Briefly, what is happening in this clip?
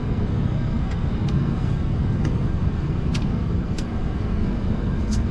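Steady low rumble on a Boeing 737-800 flight deck as the airliner taxis on idling engines, with a faint steady whine and a few light clicks.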